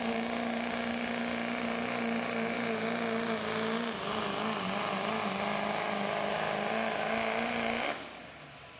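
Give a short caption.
Chevrolet Silverado pulling truck's Duramax turbo-diesel V8 hauling a weight-transfer sled.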